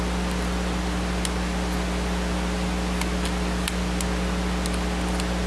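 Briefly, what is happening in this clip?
Steady hiss with a low electrical hum, broken by scattered small clicks of a screwdriver tip against a laptop circuit board and its connector clips.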